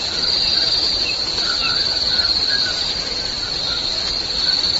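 Crickets trilling: a steady high trill over a faint hiss, with softer short chirps repeating irregularly beneath it. It cuts off abruptly at the very end.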